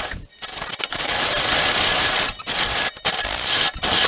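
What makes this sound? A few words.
power drill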